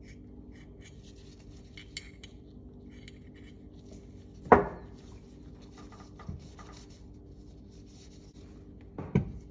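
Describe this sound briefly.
Metal pistol parts of a field-stripped Tanfoglio Stock II being handled and set down.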